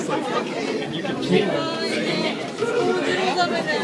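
Many people talking at once, an indistinct hubbub of voices in a large indoor hall.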